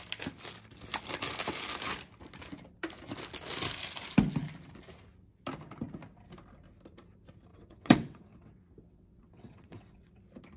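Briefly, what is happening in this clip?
Plastic wrap being crinkled and torn off a new Brita water filter pitcher.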